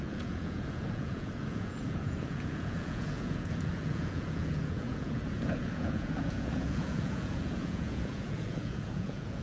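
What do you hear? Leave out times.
Steady city street traffic: a continuous low rumble of passing cars, their engines and tyres blending into one.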